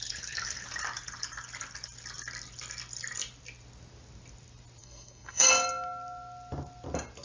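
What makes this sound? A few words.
pouring liquid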